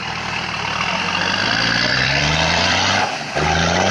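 Toyota LandCruiser 80 series turbo-diesel engine revving up as the truck pushes into deep floodwater, its pitch climbing steadily, dipping briefly about three seconds in, then climbing again. Under it runs the splash and churn of the tyres driving through muddy water.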